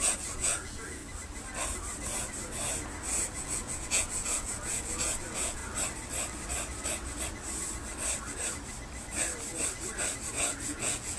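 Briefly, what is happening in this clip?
Pencil scratching across paper in many quick, short strokes as lines of hair are sketched in.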